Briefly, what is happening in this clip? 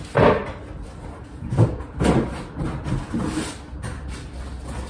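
Cardboard shipping box being rummaged through.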